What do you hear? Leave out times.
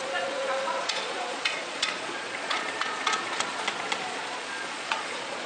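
Cooked rice sizzling and crackling in a hot pot as a plastic rice paddle presses and spreads it into a layer for rice crust (nurungji), with many sharp ticks and pops.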